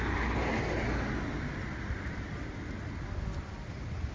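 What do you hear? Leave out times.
Road traffic.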